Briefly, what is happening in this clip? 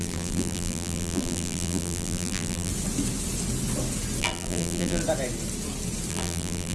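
King mackerel (surmai) slices shallow-frying on a flat griddle, sizzling steadily over a constant low hum, with a few short clicks of tongs and plates.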